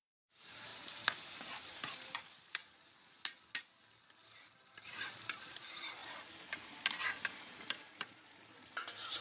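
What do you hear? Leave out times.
Vegetables frying and sizzling in a karai while a metal spatula stirs and scrapes the pan, with many sharp clicks of metal on metal.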